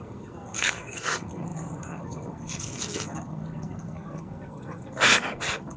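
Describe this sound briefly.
Chocolate syrup squeezed out over a pancake in a few short squirts.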